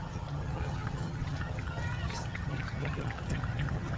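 Wind buffeting the camera microphone as a heavy low rumble, with faint distant shouts and calls from players.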